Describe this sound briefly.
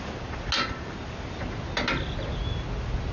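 Steel parts of a homemade bandsaw mill rubbing and scraping as the blade guide and blade wheel are worked by hand. A few sharp metal clicks come first.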